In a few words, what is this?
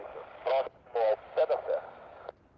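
rumble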